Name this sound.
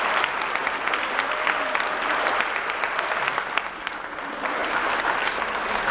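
applause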